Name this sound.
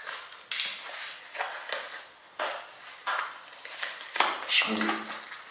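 clothing rustle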